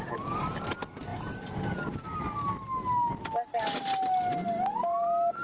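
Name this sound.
police siren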